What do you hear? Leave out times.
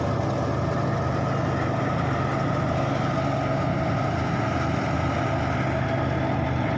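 Tractor-powered wheat thresher running steadily while wheat sheaves are fed in: the Massey Ferguson 260's diesel engine drones under load, with a constant higher whine from the spinning threshing drum.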